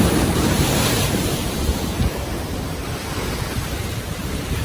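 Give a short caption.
Ocean surf washing over jetty rocks, with wind rumbling on the microphone.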